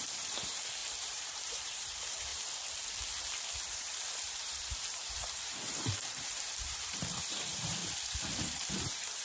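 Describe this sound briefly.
A steady, even hiss.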